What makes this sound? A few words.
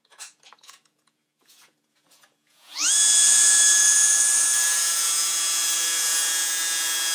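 sander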